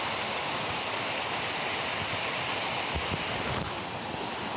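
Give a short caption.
Forest waterfall cascading over rock ledges into a pool: a loud, steady rush of falling water.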